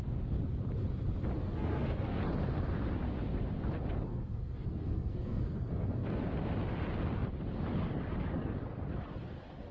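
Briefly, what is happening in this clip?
Wind buffeting the camera microphone while a snowboard rides fast down a packed, tracked slope.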